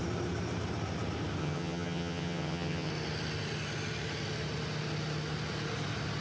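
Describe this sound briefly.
Diesel-electric locomotive (State Railway of Thailand Hitachi 4513) pulling out at low speed, its diesel engine running loudly and steadily under load as it passes close by.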